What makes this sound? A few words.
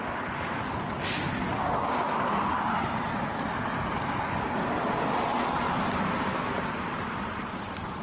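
car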